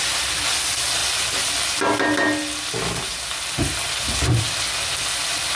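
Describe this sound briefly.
Vegetables frying in a metal wok with a steady sizzle, while a wooden spatula stirs and scrapes them with small scattered clicks.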